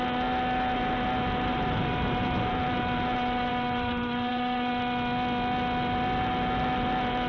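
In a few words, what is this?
model airplane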